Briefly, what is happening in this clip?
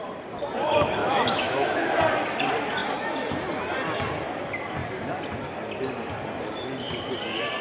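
A basketball being dribbled on a hardwood gym floor, repeated sharp bounces over a steady murmur of indistinct crowd chatter echoing in the hall.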